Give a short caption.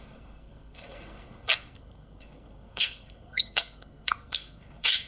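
Budgerigars chirping.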